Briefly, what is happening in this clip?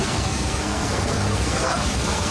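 Canada geese honking.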